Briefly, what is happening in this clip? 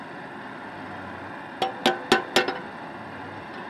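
Cut-out square of steel plate clinking against the bumper and a hooked welding rod as it is pried loose from the newly cut receiver hole. There are two light clinks.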